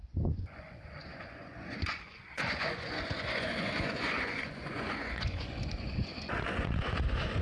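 Skateboard wheels rolling on asphalt, with two sharp clacks of the board about half a second apart between one and a half and two and a half seconds in.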